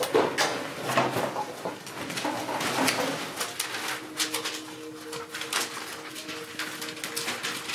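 Papers rustling and pages turning, with short clicks and shuffles as people settle at classroom desks. About three and a half seconds in, a low, steady two-note drone comes in underneath.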